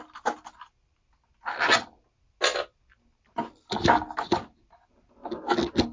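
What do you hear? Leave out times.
Ratchet wrench clicking in short rasping bursts, about eight of them, some in quick pairs, as the 1/4-inch bolts holding the engine cover are backed out.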